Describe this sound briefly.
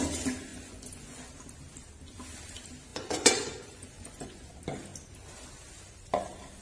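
Kitchen utensils and dishes being handled.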